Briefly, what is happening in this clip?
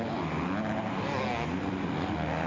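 Several motocross bikes' engines racing together, revving up and down with constant throttle changes so that many pitches rise and fall over one another.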